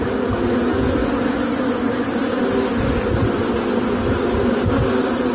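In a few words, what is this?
honeybee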